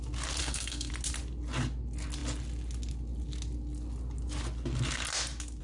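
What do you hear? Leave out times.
Rubbery floam slime packed with foam beads being squeezed and stretched by hand, giving irregular crackles, pops and small tearing sounds as the beads crunch and the stiff slime rips.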